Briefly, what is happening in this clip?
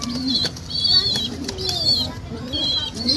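Two domestic pigeons fighting, their wings flapping and clapping in sharp slaps, with low rising-and-falling pigeon calls. Short, repeated high-pitched bird chirps run throughout.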